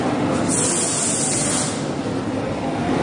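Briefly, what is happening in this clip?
EMT Lightning McQueen kiddie ride starting up: a short beep, a brief hiss.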